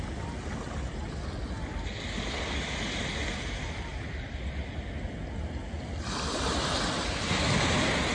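Small waves washing onto the beach at the water's edge, one larger wave swelling about two-thirds of the way in and breaking near the end, with a low wind rumble on the microphone.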